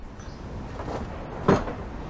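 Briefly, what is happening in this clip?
Wooden knocks and clunks as pressure-treated lumber door-frame pieces are handled and fitted together.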